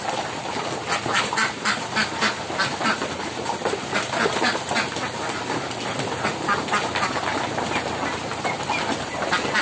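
A large flock of domestic ducks quacking continually at feeding time, many short overlapping calls, busiest in the first half and again near the end.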